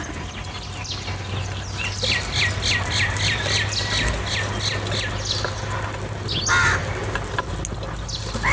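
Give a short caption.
A flock of house crows calling while feeding.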